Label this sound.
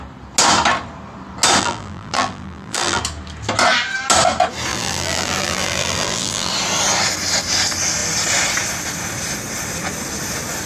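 hammer and welder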